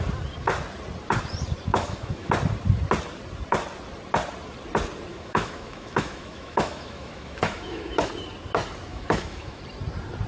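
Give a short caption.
Steady chopping.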